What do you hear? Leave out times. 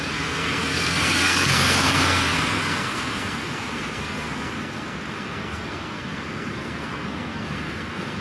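Playback of a surround recording of road traffic.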